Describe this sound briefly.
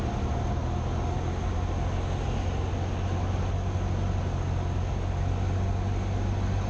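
Cessna 172's piston engine and propeller drone steadily in flight, heard from inside the cabin.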